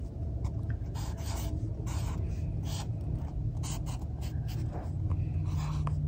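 Sharpie permanent marker drawing on paper: faint, irregular strokes of the felt tip as a line is drawn.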